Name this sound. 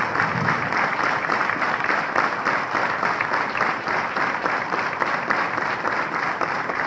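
applause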